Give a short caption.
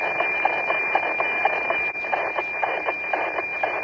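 NOAA-18 weather satellite's APT image signal, received on an Anytone D878UV Plus handheld radio and heard through its speaker. It is a steady high tone over hiss.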